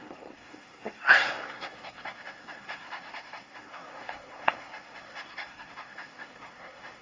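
Yorkipoo panting in quick, rhythmic breaths, several a second, after hard play: the dog is worn out. One louder huff of breath comes about a second in.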